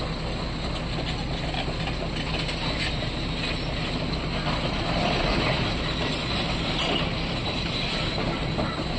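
Heavy tracked excavators' diesel engines running steadily under load, with a dense mechanical clatter from the work.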